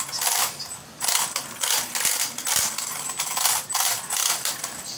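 WLtoys 104001 RC car's motor and drivetrain running in short bursts of throttle, about two a second, with a harsh rattling grind. It is the horrible sound under power that the owner puts down to a fault in the rear end.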